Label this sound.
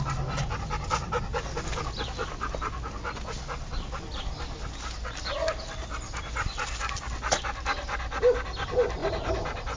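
dog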